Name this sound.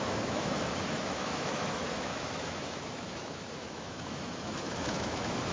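surf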